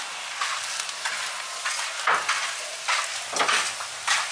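Kittens' paws crackling and rustling over dry litter and debris on the ground, in short irregular bursts, with a sharper crack about two and a half seconds in and another about a second later.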